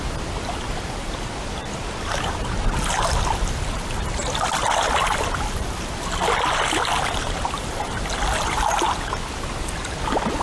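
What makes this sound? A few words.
sea waves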